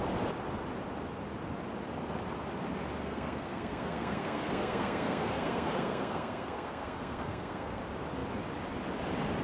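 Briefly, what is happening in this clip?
Small sea waves washing onto a sand-and-pebble beach.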